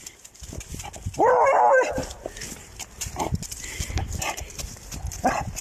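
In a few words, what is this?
dog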